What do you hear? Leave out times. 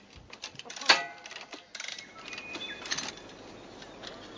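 Scattered metallic clicks and clanks of cable-tensioning gear and steel wire rope being worked.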